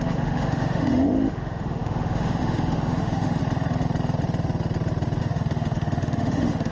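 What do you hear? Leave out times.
Motorcycle engine running steadily while riding, its pitch rising and falling now and then with the throttle.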